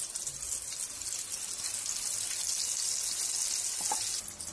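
Chickpea shami kebab patties shallow-frying in hot oil in a pan: a steady, dense sizzle.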